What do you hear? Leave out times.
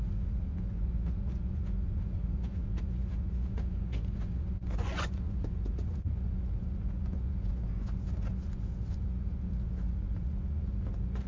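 Excavator engine running steadily.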